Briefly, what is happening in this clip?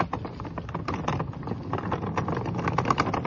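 Hard caster wheels of a moving dolly clattering over paving stones as it is pulled along, a fast irregular run of clicks and knocks that grows louder.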